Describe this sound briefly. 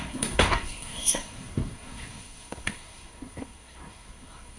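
Scattered soft knocks, bumps and cloth rustling as a person climbs through a window frame.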